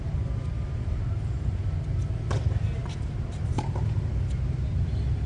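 A tennis ball struck by a racket and bouncing on a hard court: a few sharp knocks between about two and a half and four and a half seconds in, over a steady low rumble.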